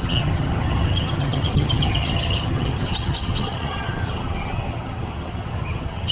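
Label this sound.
bird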